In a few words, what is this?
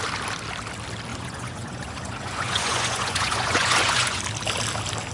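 sea waves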